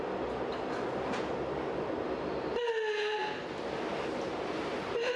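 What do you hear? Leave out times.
A woman breaking into emotional crying on hearing that her pregnancy test is positive. A loud, steady rushing noise comes first.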